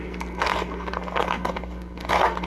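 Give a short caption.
Foil wrapper of a football trading-card pack crinkling as it is torn open and the cards slid out, in irregular rustling bursts.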